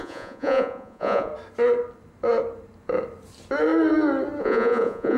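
Sound poetry performed with a man's voice: a rapid chain of short, wordless, pitched vocal bursts, about two a second, with one longer held sound about three and a half seconds in.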